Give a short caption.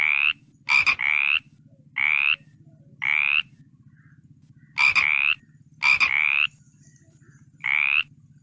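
A frog croaking again and again.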